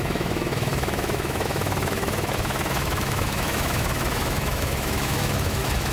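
Steady helicopter rotor and engine noise with a fast, even flutter.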